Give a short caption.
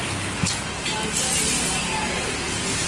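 Traffic running steadily.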